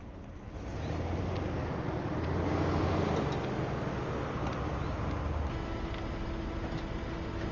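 A pickup truck driving past on the road: a rushing tyre and engine noise that swells to its loudest about two and a half to three and a half seconds in, then eases into a steady traffic hum.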